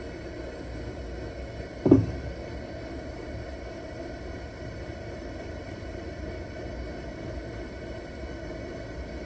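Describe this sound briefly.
Preway P4521 camp stove's pressurized liquid-fuel burner running with a steady hiss under a lidded pot of water being brought to the boil.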